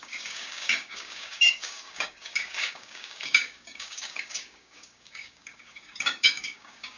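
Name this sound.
cutlery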